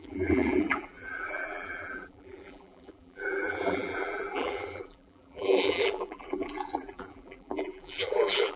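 A man eating a mouthful of fried potatoes close to the microphone: chewing, with several loud breathy puffs and intakes of breath, the two strongest near the end.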